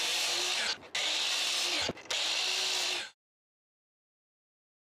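Miter saw cutting into a pine 4x4 in several short passes to clear a bevelled notch to a set depth. The cutting comes in four short pieces with brief breaks between them, then stops about three seconds in.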